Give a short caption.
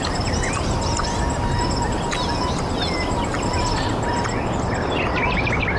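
Several birds chirping and calling over low outdoor background noise and a high, steady pulsing trill.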